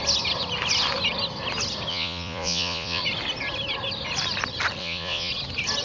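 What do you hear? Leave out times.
A brood of young chicks peeping: many short, high chirps overlapping one another without a break.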